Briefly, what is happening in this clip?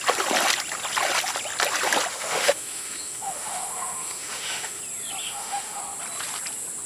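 A steady, high insect drone of crickets or cicadas.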